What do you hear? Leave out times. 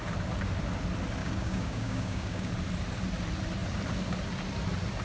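Steady low rumble of a vehicle driving along a paved campground road.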